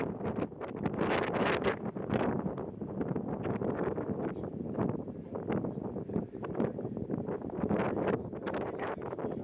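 Wind buffeting the microphone outdoors: a loud, gusty rumble and rush with no steady pitch.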